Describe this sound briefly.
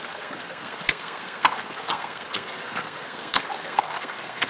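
Steady rushing of a shallow rocky stream.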